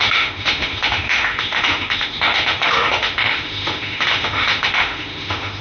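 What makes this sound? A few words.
frying food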